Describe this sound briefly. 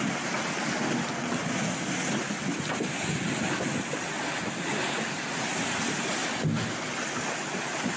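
Wind buffeting the microphone over open sea, with waves and water churning where a capsized boat is going under.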